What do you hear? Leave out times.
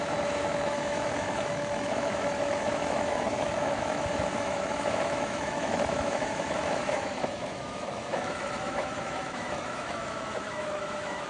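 Car engine and road noise picked up inside the cabin by a dashcam and played back at twenty times speed, so it comes out as a steady high whine that drifts up and down in pitch, over a rushing hiss.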